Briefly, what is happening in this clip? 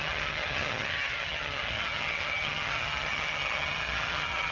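1998 Ford Windstar's 3.8-litre V6 running steadily, heard from the open engine bay, with faint wavering whines over its steady hiss.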